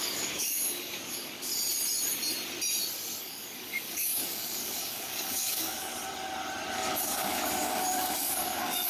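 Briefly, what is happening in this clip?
Freight trains passing at close range: a Norfolk Southern coal train of open hopper cars and a CSX double-stack intermodal train. Steel wheels rumble and clack over the rail joints throughout.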